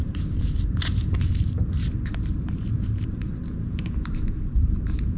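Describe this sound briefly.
Small plastic spoon stirring and scraping powdered candy dough in a plastic tray, a quick run of small clicks and scrapes.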